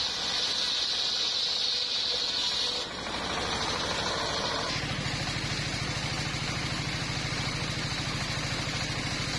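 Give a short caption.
Circular saw table driven by a single-cylinder diesel engine.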